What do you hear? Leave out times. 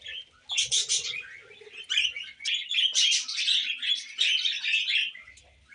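Budgerigars chattering and chirping.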